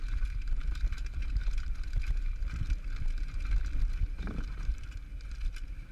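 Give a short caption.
Downhill mountain bike riding fast over a rough dirt trail.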